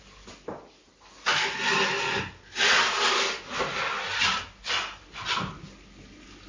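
Wooden oven peel scraping and sliding over the floor of a wood-fired oven in a series of rough strokes over about four seconds.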